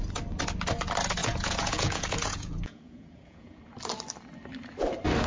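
Hard plastic toys cracking and snapping under a rolling car tyre, with a low steady hum beneath. About halfway through it drops almost to quiet, with only a few light clicks, and the crackling starts again near the end.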